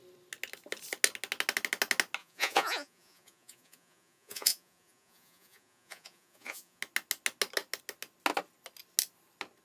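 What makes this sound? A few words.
mallet taps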